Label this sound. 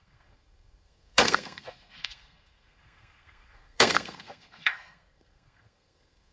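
rifle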